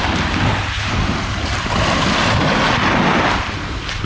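Small waves washing up onto the beach, with wind rumbling on the microphone; one wash swells up a couple of seconds in and fades away near the end.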